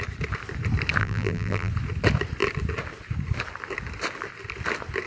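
Footsteps crunching on a gravel trail at a walking pace, about two steps a second, over a low rumble of a hand-held phone's microphone being jostled.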